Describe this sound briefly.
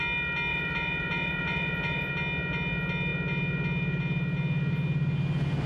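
Railroad grade crossing bells ringing steadily with the gates down.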